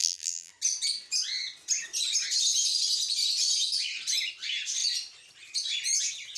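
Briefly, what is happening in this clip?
Many cockatiels in a breeding aviary chirping and calling at once.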